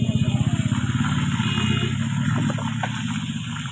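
Motorcycle engine running with a fast, even pulse, growing steadily fainter until it has nearly died away near the end.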